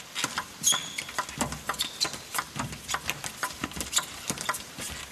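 Table tennis rally: the ball clicks off bats and table in quick, irregular succession. Short high shoe squeaks on the court floor come about a half and one and a half seconds in.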